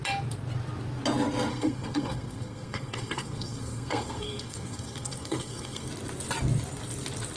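Metal spatula clinking against a frying pan and a steel plate as fried fish slices are lifted out, a handful of sharp, scattered taps over a faint sizzle of oil.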